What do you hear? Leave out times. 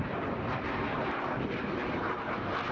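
A Panavia Tornado's two RB199 turbofan engines in afterburner, a loud continuous jet roar with crackle as the jet flies its display.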